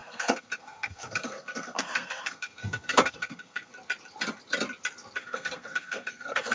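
Fishing reel being cranked to wind wet braided line onto its spool: quick, irregular ticking from the reel's mechanism, with a short hiss near the end.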